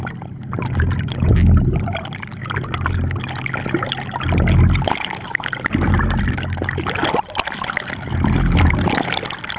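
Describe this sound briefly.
Muffled water rushing and sloshing around a camera in an underwater housing.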